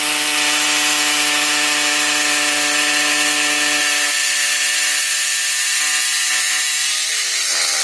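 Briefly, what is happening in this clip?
Woodland Mills HM122 portable band sawmill cutting a yellow pine log.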